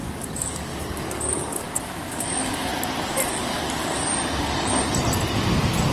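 Steady background rumble of road traffic, growing louder near the end, with a few faint, short, high chirps.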